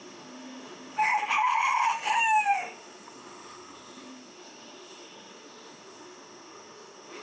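A rooster crowing once, about a second in: a crow of about a second and a half that ends in falling notes. A steady high insect drone runs underneath.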